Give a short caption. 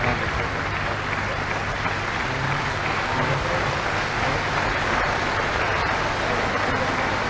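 Concert-hall audience applauding, the applause slowly dying away.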